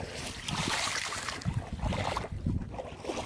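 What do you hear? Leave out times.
Shallow water splashing and sloshing in irregular surges as a person wades and kicks through a flooded rice field, kicking the water to startle climbing perch into darting.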